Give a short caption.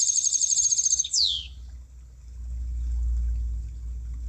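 Emprit (munia) singing.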